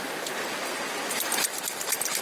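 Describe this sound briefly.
Shallow stream running steadily over stones.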